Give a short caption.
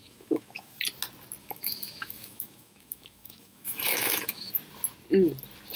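A person chewing a mouthful of toasted sub sandwich close to the microphone: soft wet mouth clicks and smacks scattered throughout.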